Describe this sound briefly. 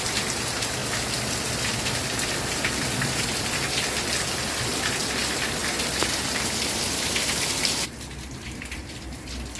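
Torrential downpour: heavy rain pouring steadily.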